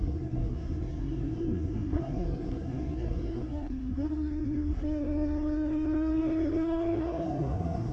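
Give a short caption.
Kawasaki ZX-25R's 249 cc inline-four running through an Austin Racing exhaust while riding.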